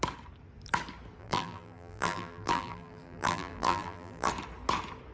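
Beach racket (rakettes) rally: two paddles hitting a small ball back and forth, about ten sharp knocks at a quick, fairly even pace, each with a short ring.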